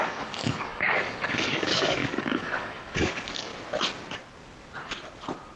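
An animal calling in the background: short cries at the start, about half a second in and about one and a half seconds in, followed by scattered faint clicks.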